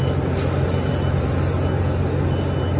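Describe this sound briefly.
Steady low rumble of river water running out below a dam.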